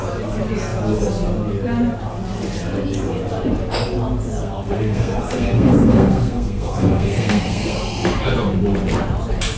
Soundscapes > Indoors
AMBRest Café Jelinek Restaurante Ambience Walla 01 Vienna
Noon Ambience at Café Jelinek Vienna recorded with Clippy EM272 in AB Stereo into ZoomF3
Bar, Cafe, Crowd, Field, Fieldrecording, Public, Restaurente, Vienna, Walla